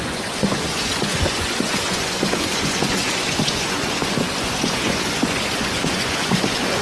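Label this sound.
footsteps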